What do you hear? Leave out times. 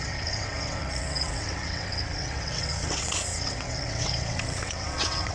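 Insects in a date palm grove, a faint, steady high-pitched chirring.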